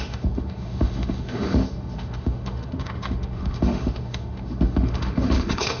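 A steel military surplus ammunition can being handled, with fingers working at its lid latch: a run of irregular metal clicks and knocks, with the loudest knocks about one and a half seconds in and again near the end, over a steady low hum.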